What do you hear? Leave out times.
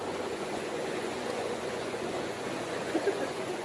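Shop heater blower running: a steady blowing noise with a low hum.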